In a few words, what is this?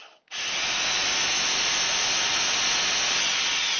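jig saw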